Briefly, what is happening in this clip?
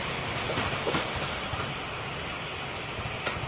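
Railway passenger coaches passing at close range, their wheels clacking over the rail joints in a repeated rhythm over a steady rumble.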